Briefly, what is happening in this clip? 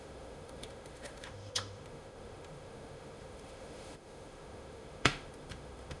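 Food being put into a dry nonstick frying pan: a sheet of rice paper laid in, an egg cracked onto it, and corn kernels dropped on top.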